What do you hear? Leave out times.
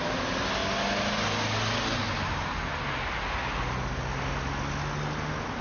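Performance cars driving off with their engines revving.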